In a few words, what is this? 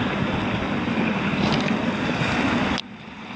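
wind and water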